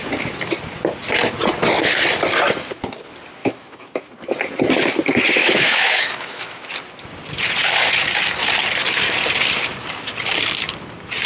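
Gift wrapping and tissue paper tearing and crinkling as a present is unwrapped, in several stretches of rustling separated by short pauses.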